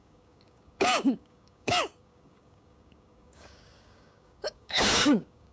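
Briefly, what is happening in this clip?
A woman coughing in separate bursts.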